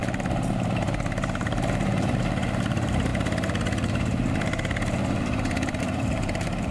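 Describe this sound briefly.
Boat tractor's 20 HP diesel engine running steadily.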